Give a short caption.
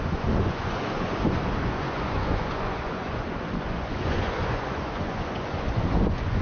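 Ocean surf washing and breaking against a black lava-rock shoreline, with steady wind buffeting the microphone.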